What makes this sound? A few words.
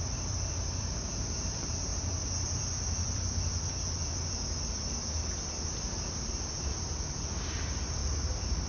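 insects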